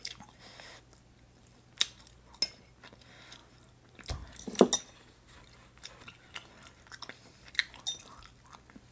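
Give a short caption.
Close-miked chewing and eating sounds of someone eating kimchi stew, with wet mouth noises and a few sharp clicks of utensils against the bowls.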